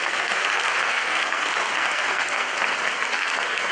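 An audience applauding steadily, a welcome for the panel, with the panelists at the table clapping along.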